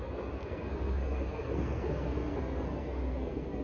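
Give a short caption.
A first-generation single-car diesel railcar passing close by at low speed: underfloor diesel engine running with a deep rumble, and wheels on the track.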